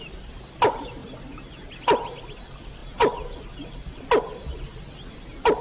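Call of a mandar rail, played back from a hunters' lure recording: short, sharp calls repeated about once a second, five in all, with faint higher chirping behind them.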